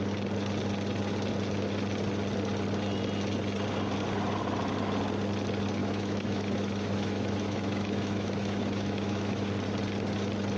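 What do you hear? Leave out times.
Electric motor of a homemade floor-mounted wood lathe running steadily with a steady hum, spinning a wooden rod as a hand chisel is held against it.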